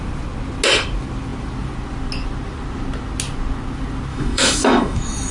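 Schmidt Manual Press 300 worked by its hand lever, giving sharp metallic clicks: one loud click about half a second in, a couple of faint ticks, then two clicks in quick succession near the end.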